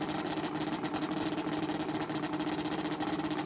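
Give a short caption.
Drag-racing motorcycle engines held at steady high revs with a crackling exhaust note.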